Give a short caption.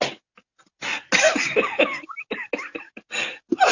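Two men laughing hard in choppy, gasping bursts that break into coughs, with two long fits of laughter.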